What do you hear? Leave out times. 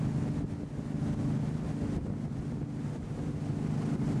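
Motorboat engine running steadily at speed while towing, with the rush of the boat's churning wake and wind buffeting the microphone.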